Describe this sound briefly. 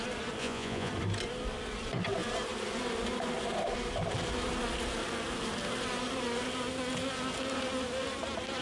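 Steady buzzing hum of a mass of honey bees.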